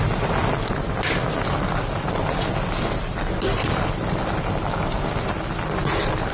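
Water boiling in an aluminium pot as cassava leaves are pressed down into it with a metal spoon: a steady bubbling hiss broken by a few sharp knocks of the spoon against the pot, the loudest about a second in.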